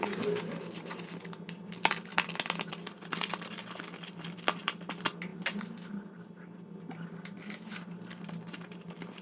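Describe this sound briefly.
Stiff 60-grit sandpaper being creased and folded back and forth over a board edge, crackling and scraping as it splits along the fold.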